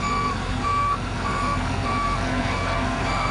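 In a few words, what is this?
reversing beeper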